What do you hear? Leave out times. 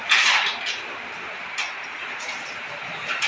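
Sharp wooden clicks on a carrom board.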